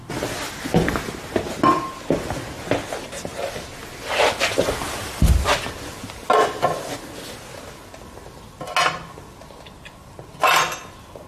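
Broken snow globe and its shards on a hard floor: a string of separate sharp clinks and knocks as the pieces are handled and picked up, the loudest about six and ten seconds in, with one low thud about five seconds in.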